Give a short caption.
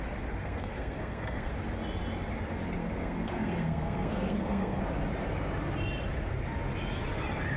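Knife blade scraping scales off a tilapia and tapping the wooden chopping block in short clicks and clinks. Under it runs a steady low background rumble with faint voices.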